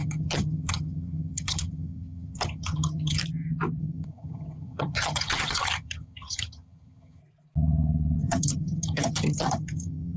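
A car tyre rolling over and crushing a plastic toy car: a quick run of sharp plastic cracks over the car engine's low running. About five seconds in comes a dense burst of crunching as it flattens a plastic cup of red jelly. Near the end the engine hum returns with a few more cracks as the tyre crushes more objects.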